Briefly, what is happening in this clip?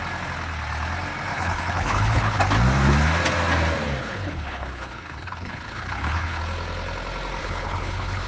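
Land Rover 110 Perentie RFSV's Isuzu four-cylinder diesel engine working at low revs under load as it crawls up a rutted track.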